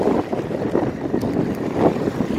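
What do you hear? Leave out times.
Small waves washing onto a shallow sandy shore, with wind buffeting the microphone.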